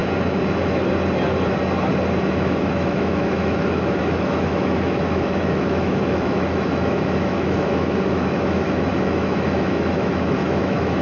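Cabin noise inside a Bombardier CRJ regional jet in its climb after takeoff: the even rushing drone of its rear-mounted GE CF34 turbofans and the airflow, with a steady low hum beneath it.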